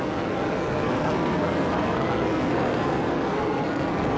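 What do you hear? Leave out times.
Space Shuttle Atlantis's solid rocket boosters and main engines firing during ascent.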